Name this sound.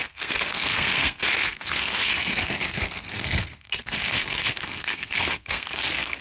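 tissue paper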